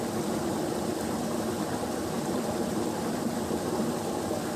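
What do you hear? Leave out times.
Steady rush of a waterfall and of a stream cascading over boulders.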